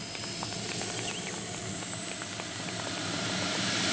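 Small RC model turbine engine of a Jet Legend CT-114 Tutor scale jet whining at a high pitch, then spooling up: the whine rises in pitch and grows louder from about a second in as the throttle is advanced on the grass runway.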